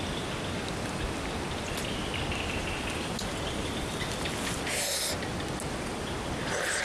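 Wild fruit being picked by hand from a leafy branch: faint rustling and a small click, then a short breathy rustle a little past halfway, and two more near the end as the fruit goes to the mouth to be eaten.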